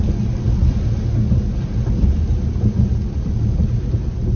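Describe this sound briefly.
Steady low rumble of a car in motion on wet roads in the rain, heard from inside the cabin: tyre and road noise with the engine underneath.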